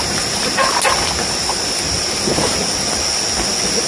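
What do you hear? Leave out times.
Insects droning steadily in one high-pitched tone.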